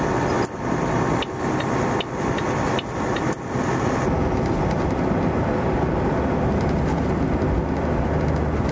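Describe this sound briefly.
Heavy truck's diesel engine and road noise droning steadily inside the cab while driving.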